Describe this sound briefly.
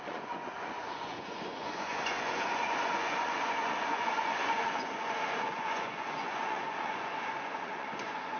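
Two CSX diesel locomotives running light past, engines and wheels on the rails, with a steady high whine through the sound.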